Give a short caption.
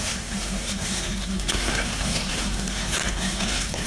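Plastic packaging, a courier poly bag and bubble wrap, crinkling and rustling as hands pull wrapped books out of the parcel. Scattered sharp crackles run through it.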